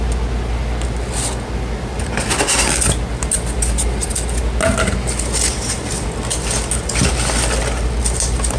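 Styrofoam and cardboard packaging scraping and rustling as a foam insulation sheet is lifted out of a shipping box and hands reach in among styrofoam packing peanuts, with one sharp click about halfway through.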